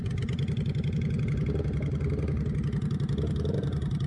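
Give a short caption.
Motorcycle engines running at road speed, their pitch rising and falling as the throttle is worked and gears change.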